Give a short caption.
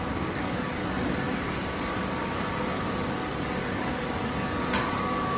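Automatic horizontal hydraulic baler running: a steady hum made of several held tones from its motor and hydraulic pump.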